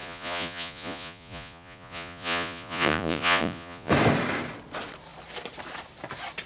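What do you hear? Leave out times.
Footsteps crunching on gravel, uneven and irregular.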